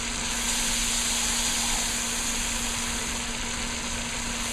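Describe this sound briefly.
Mutton pieces coated in blended masala sizzling steadily as they fry down in the oil in a pot, the curry cooking dry before water is added. A steady low hum runs underneath.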